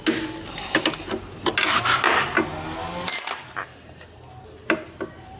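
Metal hand tools clicking and clinking as a socket on an extension bar is worked against a bolt in an old motorcycle's engine case. There are scattered clicks, a quick run of them around one and a half seconds in, and a sharp ringing metal clink about halfway through.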